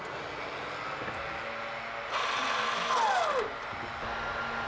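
A small electric motor whirs for about a second, about halfway through, and winds down with a falling pitch. A faint steady hum runs under it.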